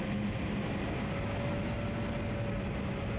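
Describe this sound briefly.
Embraer E170's twin GE CF34-8E turbofans at taxi power, heard from inside the cabin: a steady rumble with a few steady whining tones.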